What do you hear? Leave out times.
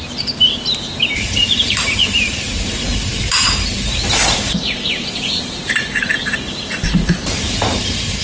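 Small whisk stirring melted white chocolate and cream in a bowl, its wires ticking and scraping against the sides in quick light strokes. A few sharp clinks of utensils on crockery.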